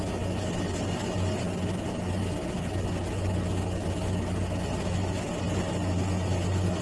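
Steady low machine hum with a faint hiss, holding one pitch throughout with no change.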